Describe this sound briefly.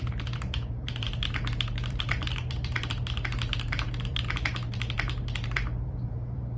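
Foamless 65% mechanical keyboard with HMX x Retros80 KD200 linear switches, ABS Cherry-profile keycaps and a carbon-fibre plate, typed on fast in a dense run of clacky keystrokes over a low steady hum.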